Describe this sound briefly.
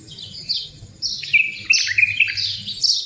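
Many small birds chirping in a dense, continuous chorus of quick, high chirps, faint, with a thin steady high tone behind them.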